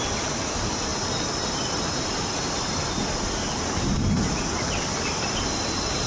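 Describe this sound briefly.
Steady chorus of insects such as crickets, an even high buzz that does not change.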